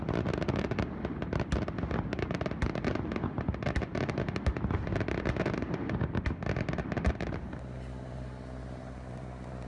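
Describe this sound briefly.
Fireworks display.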